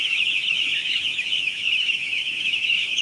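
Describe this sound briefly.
A large flock of young chicks peeping together: a dense, continuous, high-pitched chorus of overlapping cheeps.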